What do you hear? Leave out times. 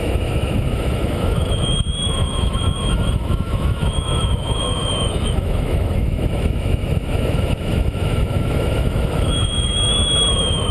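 Steady rush of wind over the microphone of a hang glider in flight, with a thin, slightly wavering high tone that fades in and out several times.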